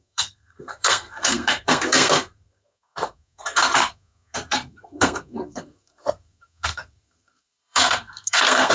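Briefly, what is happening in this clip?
Plastic clicks and knocks of a ThinkPad T470 laptop being handled and its removable rear battery unlatched and pulled out, with the case knocking on a wooden bench. The clicks come in irregular clusters.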